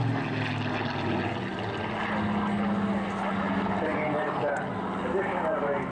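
Rolls-Royce Griffon V12 engine of a Spitfire Mk XIX in flight, a steady propeller drone.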